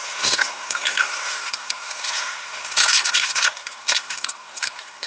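Metal front-fork parts of a BMW airhead (fork tube, spacers, spring) clinking and knocking as they are handled and set down on the bench: a scatter of sharp clicks, busiest about two and a half seconds in.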